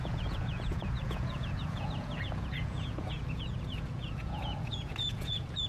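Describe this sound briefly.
A crowd of Pekin ducklings peeping nonstop in rapid, high cheeps.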